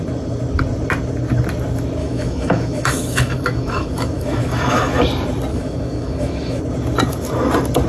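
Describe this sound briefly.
Scattered light clicks and knocks of kitchen items being handled at a counter, over a steady low hum.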